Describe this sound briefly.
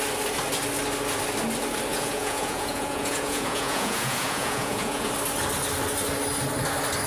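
Twin-shaft scrap metal shredder running under load, chewing sheet-steel roofing and iron profile: continuous loud clattering of metal scrap over a steady machine hum.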